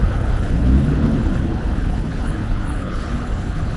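Street traffic ambience: road vehicles running with a steady low hum.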